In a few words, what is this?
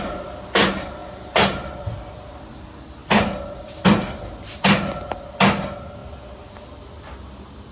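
knocking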